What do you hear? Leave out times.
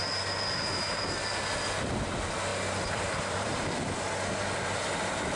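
Fendt 718 Vario tractor's six-cylinder diesel engine running steadily under load while pulling an eight-furrow reversible plough.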